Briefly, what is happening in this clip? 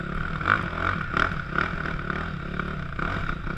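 A snow bike's dirt-bike engine being ridden hard.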